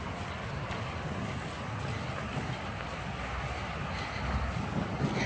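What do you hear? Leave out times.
Steady wind rushing over a phone microphone carried along on a moving bicycle.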